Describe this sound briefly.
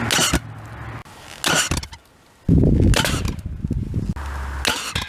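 Homemade combustion paintball gun firing repeatedly: a hairspray-and-air mix ignited by a grill lighter inside a plastic bottle, each shot a sharp pop.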